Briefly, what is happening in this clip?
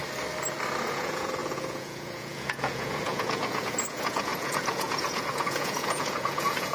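Small Komatsu crawler bulldozer's diesel engine running steadily under work.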